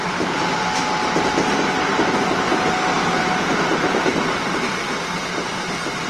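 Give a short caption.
Kintetsu electric train running at speed through a tunnel, heard from inside the front car: a steady loud rush and rumble of wheels on rail.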